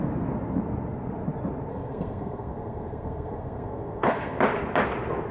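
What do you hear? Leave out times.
Distant celebratory gunfire.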